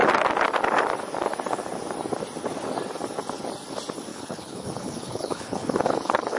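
Wind buffeting the microphone of a camera on a moving road bicycle, a rough rushing flutter that swells louder in the first second and again near the end.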